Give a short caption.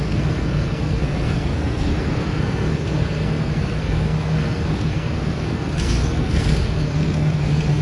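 Engine and road noise inside a moving vehicle's cabin: a steady low drone with rumble.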